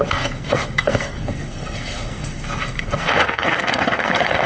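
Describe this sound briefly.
Silicone spatula stirring and scraping oat cookie dough around a stainless steel mixing bowl.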